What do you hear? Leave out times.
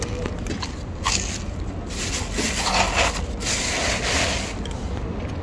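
A cat crunching dry kibble, a run of irregular crunches and clicks, over a steady low rumble.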